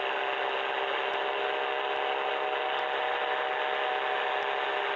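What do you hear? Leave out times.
Revo weight-shift trike's engine and pusher propeller in cruise flight: a steady drone with several steady tones.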